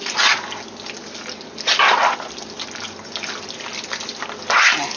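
A fork stirring chicken, mixed vegetables and thick sauce together in a bowl: three wet, squishing strokes, about half a second in, around two seconds in and near the end, the last the loudest.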